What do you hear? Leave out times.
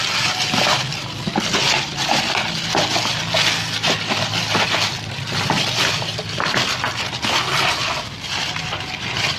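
Plastic glove crinkling and squishing as a hand rubs seasoning into a raw whole chicken in a plastic bowl: irregular rustling and crackling with small clicks and knocks against the bowl.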